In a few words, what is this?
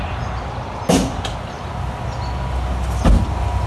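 car door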